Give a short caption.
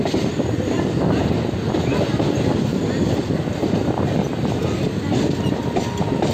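Suburban electric train running, heard from its open door: a steady rumble with the wheels clattering over the rails.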